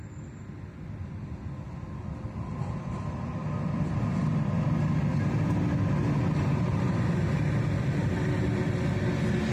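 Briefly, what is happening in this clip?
VR Sr1 electric locomotives hauling a train of double-deck intercity coaches past at low speed.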